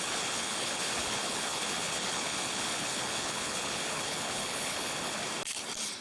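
Steady, even hiss of outdoor ambient noise with no distinct events, followed by a couple of short clicks near the end.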